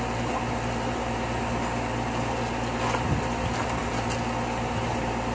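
Steady electric hum of a room cooling appliance running. Faint rustles of things being handled in a bag, with a soft knock about two and a half seconds in.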